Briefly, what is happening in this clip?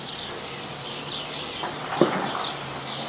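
Outdoor background noise with birds chirping throughout. Sharp cracks stand out above it.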